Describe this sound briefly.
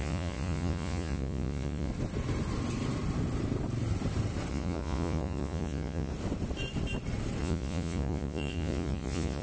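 Yamaha motorcycle running on the road, its engine noise mixed with wind noise on the microphone.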